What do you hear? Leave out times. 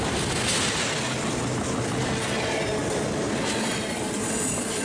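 Intermodal freight train of well cars rolling past close by: steel wheels clacking over the rail joints with a steady squeal from the wheels.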